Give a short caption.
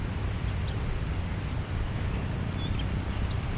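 Steady open-air background noise: a low rumble like wind on the microphone under a constant high hiss, with a few faint, short high chirps.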